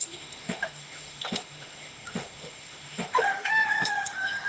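Soft knocks about once every second as a bowl of washed, wet split lentils is tapped out into an aluminium pressure cooker. Over the last knocks comes a louder, long pitched call held for about a second and a half.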